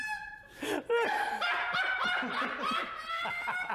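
A man laughing hard: long drawn-out 'haaa' laughs that break into short 'ha' bursts, coming quicker near the end.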